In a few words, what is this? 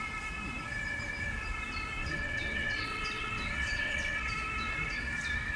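soundtrack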